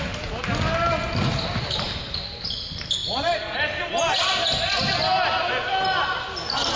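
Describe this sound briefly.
Basketball being dribbled on a hardwood gym floor, repeated bounces amid players', coaches' and spectators' voices, echoing in a large gymnasium.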